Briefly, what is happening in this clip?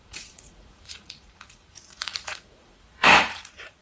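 Small plastic zip bag of slime being snipped open with scissors and squeezed out into a glass bowl: faint crinkles and small clicks.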